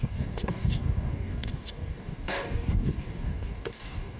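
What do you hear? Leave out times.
Basketball dribbled and shot on a hard outdoor court: a run of sharp, uneven bounces and knocks. Wind rumbles on the microphone underneath.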